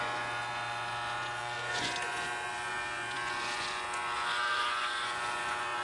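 Corded electric hair clippers running with a steady buzz while they are worked through a mannequin head's long hair.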